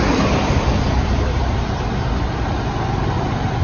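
Street traffic going by: a steady low rumble of passing vehicles, a little louder in about the first second.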